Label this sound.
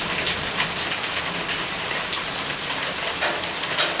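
thunderstorm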